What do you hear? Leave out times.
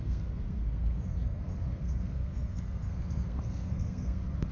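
Outdoor ambience.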